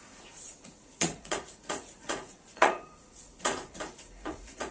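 Hands pressing and patting a ball of pizza dough flat on a wooden tabletop: a run of short knocks, about two or three a second, starting about a second in.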